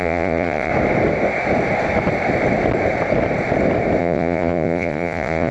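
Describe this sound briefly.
Wind rushing and buffeting over a helmet-mounted camera's microphone as the cyclist rides at speed: a loud, steady rushing noise that wavers in strength throughout.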